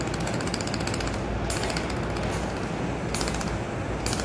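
Laser welding machine during focus adjustment: several bursts of rapid clicking that start and stop, over a steady low machine hum.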